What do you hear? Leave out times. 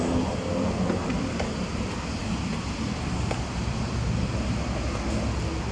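Street traffic: motor vehicles running and passing on the road.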